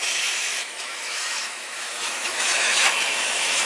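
Vacuum cleaner running, its hose nozzle sucking loose dirt and debris out of the underside of a vacuum power nozzle. The suction noise rises and falls as the nozzle is moved about the housing.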